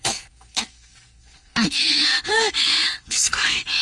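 A voice actor coughing: a few short sharp coughs, then a longer rasping bout of coughing and gagging.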